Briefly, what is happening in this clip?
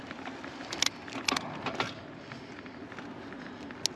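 Bicycle towing a Topeak Journey cargo trailer rolling along an asphalt path: a steady rush of riding noise with a few sharp clicks and rattles scattered through it.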